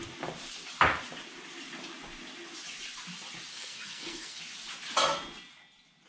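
Dishes and cutlery clinking at a dinner table as food is served: a sharp clink about a second in and another near five seconds, over a steady hiss.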